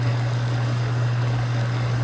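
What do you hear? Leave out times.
Metal lathe running while a twist drill bores into a block of square keystock turning in the chuck.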